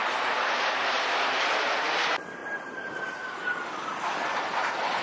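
Jet engine noise of Blue Angels F/A-18 Super Hornets passing overhead in formation. It cuts off abruptly about two and a half seconds in, giving way to a slightly quieter jet pass with a faint falling whine.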